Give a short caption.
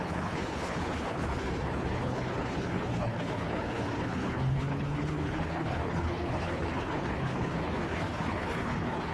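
Mexico City Metro train noise at the platform.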